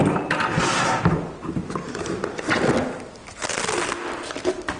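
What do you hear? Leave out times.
Flexible aluminum foil dryer vent hose crinkling and crackling as it is handled.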